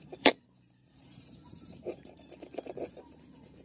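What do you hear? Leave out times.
Hand wire brush scrubbing rust off a steel hatchet head: a quick scratchy rasping of wire bristles on metal.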